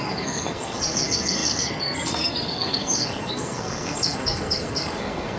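A small songbird singing a quick run of short, high notes in several groups, over a steady outdoor background hiss.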